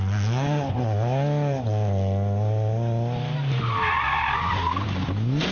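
Rally car engine at high revs, its pitch swinging up and down several times as the throttle is lifted and reapplied through a slide on a dirt stage, then holding steady. Near the end comes a short burst of noise and another rise and fall in engine pitch from a second car.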